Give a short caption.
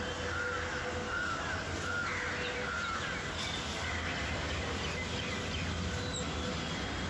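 Babblers calling with scattered short chirps and squeaks throughout, over a steady low background rumble.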